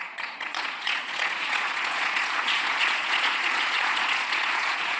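Church congregation applauding, building up over the first second and then holding steady.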